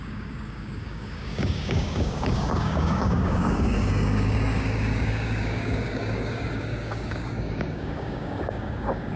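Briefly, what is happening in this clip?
Road traffic: a steady low hum.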